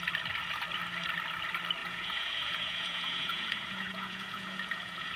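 A steady rush of water, even and unbroken, with a low hum beneath it.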